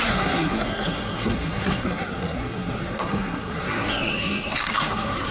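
Light splashing and a few short knocks as a hooked largemouth bass is grabbed by hand at the side of a kayak, over a low steady hiss.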